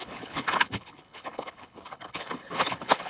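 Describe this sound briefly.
Plastic CRT TV casing and screws being handled, with many sharp clicks and knocks, and short runs of a cordless drill backing screws out of the casing.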